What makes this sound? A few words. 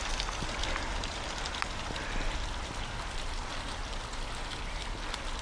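downspout water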